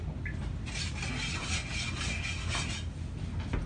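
A utensil stirring liquid sauce in a stainless steel mixing bowl, scraping and clinking against the metal, with a sharp clink at the very start.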